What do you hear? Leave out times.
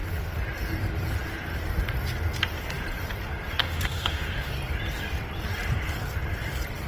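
Low wind rumble on the microphone from moving along a paved trail, with faint regular ticks and a steady high chirring in the background.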